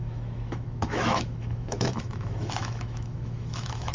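Hands handling trading cards and their packaging: a rustling scrape about a second in, a sharp click at two seconds, and a few softer rustles, over a steady low hum.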